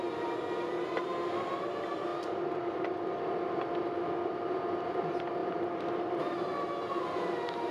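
A steady machine drone made of several held tones, one of them wavering slightly in pitch, with a few faint clicks.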